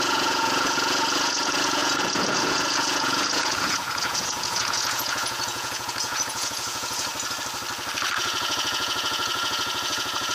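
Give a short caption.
Off-road motorcycle engine running at a steady speed.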